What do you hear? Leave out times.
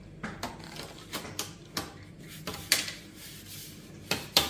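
Irregular sharp knocks and clicks of plastic stick-vacuum parts (wand, floor head) being handled and fitted together.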